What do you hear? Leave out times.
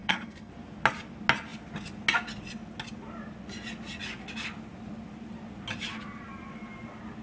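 Metal spatula stirring and scraping scrambled eggs around a stainless-steel frying pan, with irregular clinks and scrapes against the pan.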